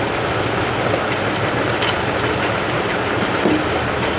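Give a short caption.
Steady hiss of a pot boiling on a gas stove, with a ladle knocking and scraping against the steel pot.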